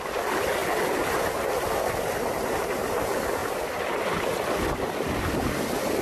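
Water rushing and spraying as a SsangYong Korando Sports pickup drives through a shallow river, a steady splashing hiss with wind buffeting the microphone mounted low on the truck's side; the low rumble grows stronger near the end.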